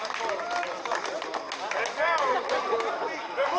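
A small crowd of people talking and calling out over one another, with scattered sharp hand claps throughout and a louder burst of voices about halfway through.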